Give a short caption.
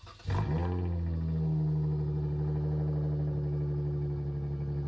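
Cold start of a 2016 Dodge Charger SXT's 3.6-litre V6, heard at the exhaust.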